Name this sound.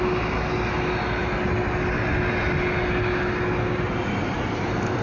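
turboprop airliner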